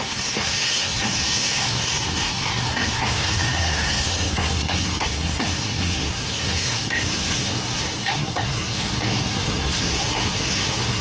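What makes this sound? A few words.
frying food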